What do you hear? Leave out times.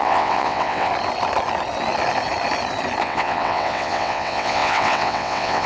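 Plastic toy police car pushed by hand along a rough concrete wall, its wheels rolling steadily with a few light clicks.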